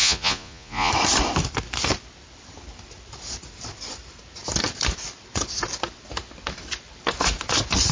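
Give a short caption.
A sheet of paper being folded and creased by hand, with irregular crackles and rustles.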